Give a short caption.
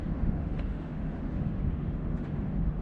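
Wind buffeting the microphone: a steady, gusting low rumble, with a few faint short ticks over it.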